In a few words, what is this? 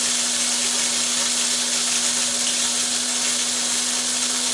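coffee grinder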